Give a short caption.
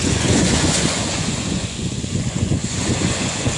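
Small sea waves washing in and draining back over a gravelly beach, with wind buffeting the microphone.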